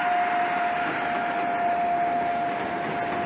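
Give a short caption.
Freight train on broad-gauge track passing close by, with covered and hopper wagons rolling by in a continuous rumble and clatter of wheels.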